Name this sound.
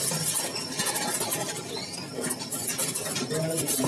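metal ring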